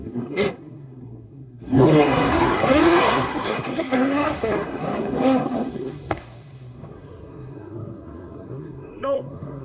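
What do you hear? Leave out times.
Supercharged V8 of a 2003 Mustang SVT Cobra revving hard through burnouts, pitch rising and falling. The sound breaks off and restarts several times as separate clips are cut together.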